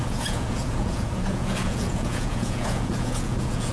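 Dry-erase marker writing on a whiteboard: a few short, scattered scratches and squeaks over a steady low room hum.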